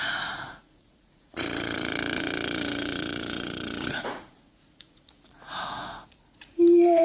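A baby's long, creaky grunt lasting nearly three seconds, with short breathy sounds before and after it while he is being spoon-fed. Near the end a louder drawn-out voice starts, falling in pitch.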